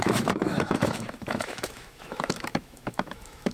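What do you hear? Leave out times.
A wet Pelican Vault V770 hard rifle case being hauled out of the water onto rock: water splashing and running off it.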